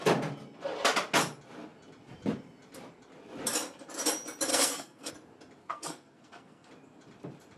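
Metal hand tools clanking and rattling as someone rummages for them: a string of sharp knocks and clinks, a few with a short metallic ring about three and a half to four and a half seconds in.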